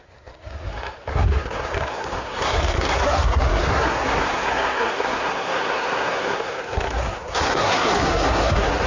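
Small waves breaking and washing in shallow surf, with gusty wind buffeting the microphone. The wind gets louder about one and a half seconds in and again near the end.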